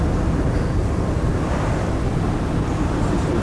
Tyrševa ulica, Gregorčičeva ulica, Maribor, Slovenia - corners for one minute
one minute for this corner - tyrševa ulica and gregorčičeva ulica